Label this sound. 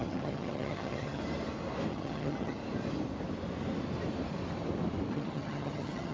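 freight train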